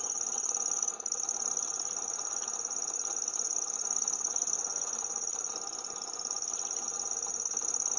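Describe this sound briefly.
Common grasshopper warbler reeling.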